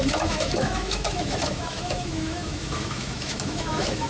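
A Pakistani pigeon cooing softly, with a few sharp clicks in the first second and a half.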